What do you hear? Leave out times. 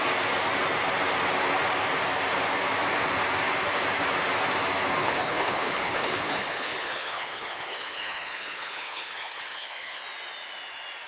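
Jet Provost's Viper turbojet whining steadily at idle.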